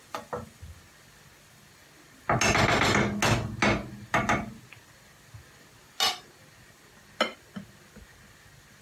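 Metal spoon knocking and scraping against a frying pan: a quick clatter of knocks about two and a half seconds in, then a few separate sharp taps, the last near the end.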